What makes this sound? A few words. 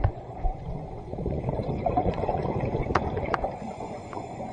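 scuba bubbles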